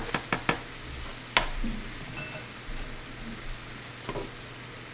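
Food sizzling steadily on an electric grill plate, with a quick run of four clicks in the first second, then single sharper knocks about one and a half seconds in and again near the end.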